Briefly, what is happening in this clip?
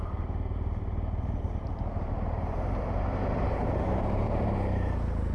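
A BMW R 1200 GS Adventure's boxer-twin engine running on the move under steady wind rumble.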